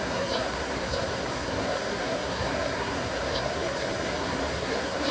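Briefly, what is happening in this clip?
Heavy rain falling as a steady, even hiss, with scattered faint, sharp ticks.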